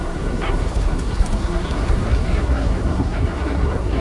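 Outdoor broadcast ambience: a steady low rumble, like wind on the microphone, with faint scattered sounds over it.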